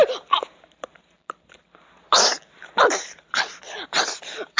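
A baby's short breathy grunts, about five in a row, then a loud high-pitched squeal starting just before the end.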